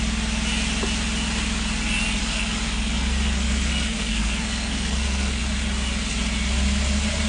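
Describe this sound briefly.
Volvo L70F wheel loader's six-cylinder diesel engine running loud and close, its pitch rising and falling as it is revved up and down.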